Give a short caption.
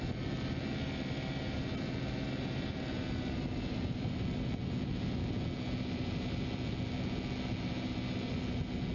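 Engine and propeller of a foot-launched powered hang glider's motor harness (a Mosquito NRG type), a steady buzzing drone at cruise.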